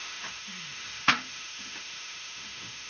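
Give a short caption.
A steady hiss under a few scattered knocks and clicks of things being handled and set down.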